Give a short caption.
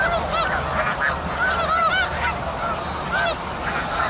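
A large flock of snow geese calling, many short honking calls overlapping in a dense, continuous chorus.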